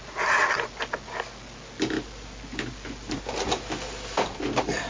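Handling noise from a camera being set in position on a table: scattered light clicks, knocks and scrapes, with a sharp click about four seconds in.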